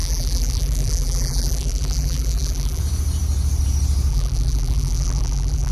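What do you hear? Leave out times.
Rainy city street ambience.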